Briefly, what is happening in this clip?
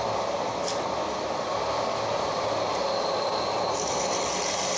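Milling machine spindle turning a 7.9 mm twist drill that cuts a hole into a metal block, with a steady machine noise.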